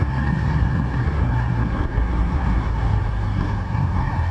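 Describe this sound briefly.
BMW R1200 GS boxer-twin engine pulling the bike along. The revs rise and fall several times as it is throttled through the bends, over a steady rush of wind noise.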